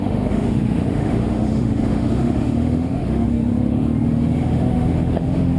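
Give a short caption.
Motorcycle engine heard from on board while riding a gravel track, its revs rising and easing off a few times as it pulls along.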